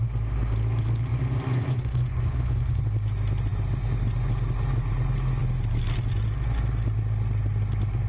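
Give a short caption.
Big Bear Choppers custom V-twin motorcycle engine running loud under way on the road, its note rising and falling a few times with the throttle.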